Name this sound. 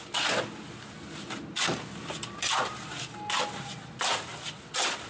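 shovel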